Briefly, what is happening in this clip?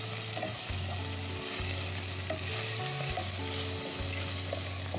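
Chopped onions with garlic and ginger paste frying in oil in a pot, sizzling steadily. A wooden spatula stirs the mix and scrapes the pot, giving scattered sharp clicks.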